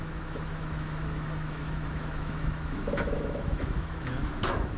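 A vehicle engine idling with a steady low hum, with a few short clicks and knocks in the second half.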